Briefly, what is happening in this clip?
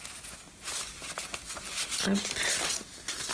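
Paper euro banknotes rustling and crinkling as they are handled and sorted out, in several short spells.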